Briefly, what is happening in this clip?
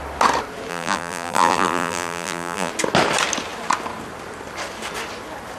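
Tennis racquets striking the ball in a baseline rally on a clay court.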